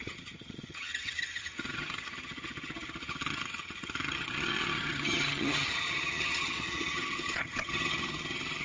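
Several dirt bike engines idling, with one briefly revving up about halfway through. Two sharp knocks, close together, stand out near the end.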